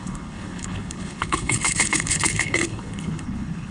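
Dry cat food rattling and clinking in a jar as it is shaken out onto paving: a quick run of about ten rattles about one and a half seconds in, over a steady low hum.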